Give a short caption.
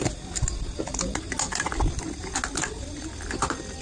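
Irregular clicks, taps and light rubbing as hands handle a Sharp washing machine's drain valve: its plastic plunger, spring and rubber bellows seal.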